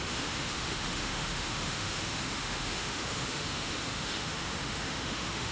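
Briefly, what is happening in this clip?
Steady rushing outdoor background noise, even from low to high pitches.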